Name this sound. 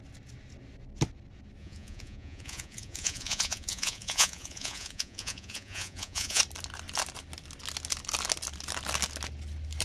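foil wrapper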